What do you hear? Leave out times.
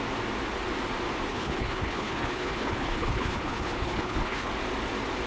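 Steady air noise from a running room fan, with a fluctuating low rumble of air buffeting the microphone.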